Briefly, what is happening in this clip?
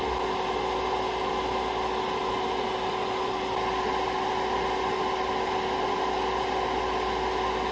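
Soldering fume extractor fan running with a steady hum and a constant tone.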